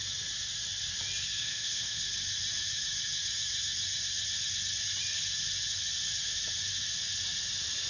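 A steady, faint, high-pitched chorus of insects.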